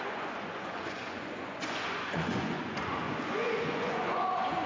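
A sharp smack of a ball being struck just under two seconds in, followed by a duller thud, over background chatter and voices calling out during a team game.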